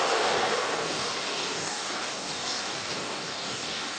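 Outdoor ambience: a steady, soft background hiss with a few faint bird chirps, and a brief swell of noise in the first second.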